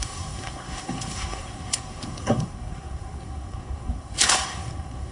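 Pistol crossbow firing a plastic bolt: one sharp, loud double snap about four seconds in as the string releases.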